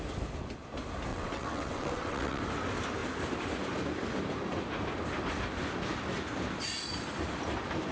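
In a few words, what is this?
freight train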